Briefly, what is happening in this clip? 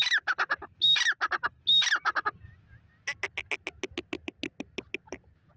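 Grey francolin calling.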